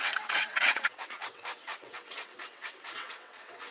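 Bottle gourd being grated on a stainless-steel box grater: quick rhythmic scraping strokes, about five a second, louder in the first second and softer after.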